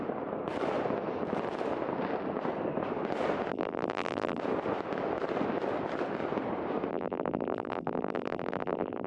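Many fireworks and firecrackers going off across a city at once, merging into a continuous dense crackle of overlapping bangs with no pauses.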